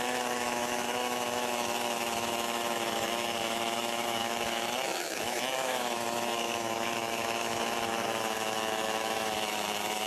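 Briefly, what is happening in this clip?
Two-stroke chainsaws running at full throttle, cutting through logs.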